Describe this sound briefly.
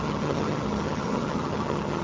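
Cessna 182T's six-cylinder Lycoming engine and propeller running steadily on the landing approach, heard inside the cockpit.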